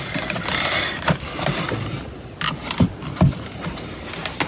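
Scattered light clicks and taps from handling a plastic stamp positioning tool and its clear stamping plate, with two sharper knocks about three seconds in.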